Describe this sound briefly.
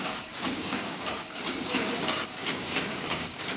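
Paper cup forming machine running its test at 60 cups a minute: a continuous rhythmic mechanical clatter of many quick knocks, repeating in a steady cycle.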